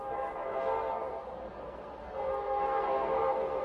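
Train horn blowing as a train comes through, a chord of several steady tones over a low rumble. It dips about two seconds in and swells again.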